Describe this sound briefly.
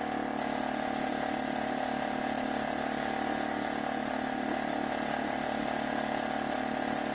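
HDX F 2.6 four-stroke single-cylinder outboard motor, brand new, running at a steady low speed with its leg in a barrel of water; the pitch and level hold constant throughout.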